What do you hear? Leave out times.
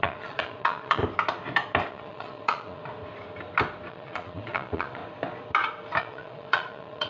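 Kitchen knife point being stabbed again and again into the metal lid of a tin can to pierce it open without a can opener.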